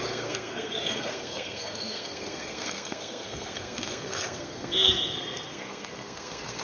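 Street background noise with passing traffic around a crowd of stray dogs. A short, sharp, high-pitched yelp from one of the dogs stands out about five seconds in.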